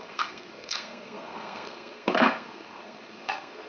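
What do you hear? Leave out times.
Scattered small clicks, snips and scrapes of pliers and fingers working a small speaker's voice coil free from its corrugated spider.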